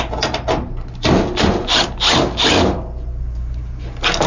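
A cordless drill/driver backing screws out of a walk-in cooler's old mechanical thermostat control. A quick run of clicks and knocks comes first, then several short bursts from the drill, with tool clatter against the metal and wood, all over a steady low hum.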